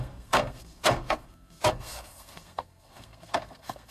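Hands smacking down on a plastic rear-shelf trim panel to snap its clips into place: five sharp thumps in the first two seconds, then a couple of lighter knocks.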